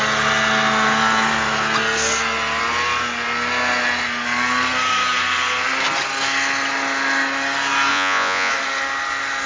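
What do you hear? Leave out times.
Snowmobile engine running steadily as the machine pulls away through deep powder snow.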